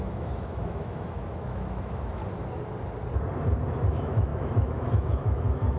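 Outdoor ambience: a steady low rumble; from about three seconds in, wind buffets the microphone in irregular low thumps.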